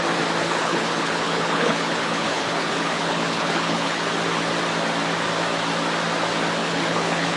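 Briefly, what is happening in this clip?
Steady hum and hiss of shipboard ventilation and machinery.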